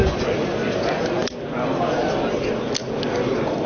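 Two sharp clicks about a second and a half apart from a long-nozzle utility lighter being sparked to light a fuel-soaked swab. Trade-show crowd chatter runs underneath.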